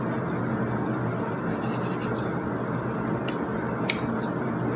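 Steady background hiss with a few light clicks and scrapes of a plastic fork against a plastic food tray and sauce cup, mostly in the second half.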